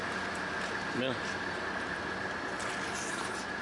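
Steady mechanical hum with a constant high-pitched whine running evenly throughout.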